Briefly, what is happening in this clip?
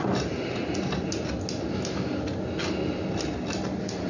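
Jam being spooned out of a plastic tub and spread over a sponge cake with a metal spoon: faint scraping and small clicks.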